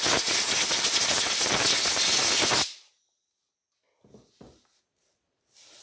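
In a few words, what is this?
spray nozzle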